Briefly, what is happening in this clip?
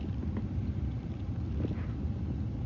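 A steady low background rumble with a few faint, short crinkles and taps as aluminium foil is folded over a hair section with a comb.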